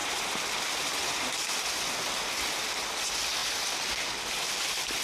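Steady rustling hiss of sugarcane leaves as people push through the tall cane, with a few sharper crackles near the end.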